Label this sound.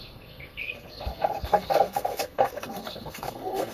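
pigeon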